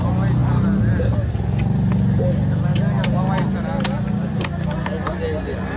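Heavy knife striking fish and a wooden chopping block, a series of sharp knocks at irregular intervals. Under them run a steady low engine drone and background voices.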